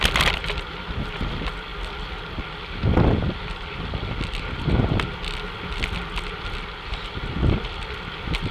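Wind rushing over the microphone of a camera riding in a pack of road bicycles, with low buffeting gusts every couple of seconds over the steady whir of tyres and drivetrains, and a short sharp crackle about half a second in.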